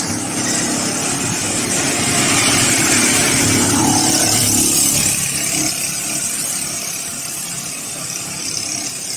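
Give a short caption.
Road traffic.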